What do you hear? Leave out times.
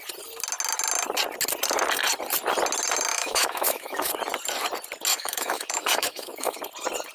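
Mason's trowel scraping wet mortar and tapping hollow clay bricks as a brick course is laid.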